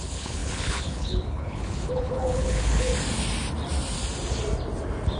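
Wide stiff-bristled brush on a long pole scrubbing wet limewash across the top of a plastered wall: a hissing scrub in a few long strokes with short breaks between them.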